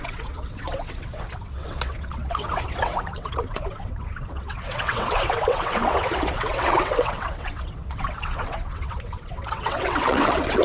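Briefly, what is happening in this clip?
Seawater surging in and draining out of the gaps between concrete tetrapod blocks, in irregular swells.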